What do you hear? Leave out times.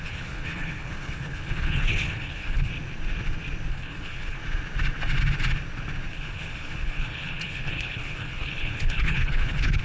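Wind buffeting the microphone of an action camera moving fast over a rough sandy trail, with frequent thumps and rattles as the camera jolts over bumps.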